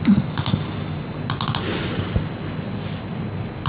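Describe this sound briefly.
Fingertip taps on a phone touchscreen, picked up by the phone's own microphone: irregular sharp clicks, some of them in quick pairs like double-taps.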